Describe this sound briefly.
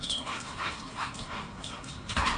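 Pit bull chasing a laser dot, panting, with many sharp clicks and scuffles of its movement throughout.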